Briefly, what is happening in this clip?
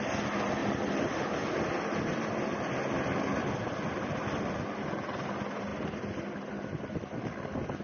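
Firefighting helicopter carrying a slung water bucket flying past, its rotor and engine making a steady drone.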